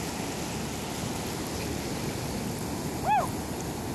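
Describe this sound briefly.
Surf washing onto the beach in a steady rush of breaking waves.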